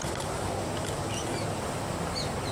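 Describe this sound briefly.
Steady outdoor background hiss with a few faint, short bird chirps and a couple of sharp clicks.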